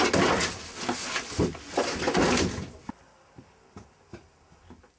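Scuffle in a wooden shed doorway: a rapid run of knocks and thuds over rustling, which cuts off suddenly about three seconds in. After that only a few faint clicks remain.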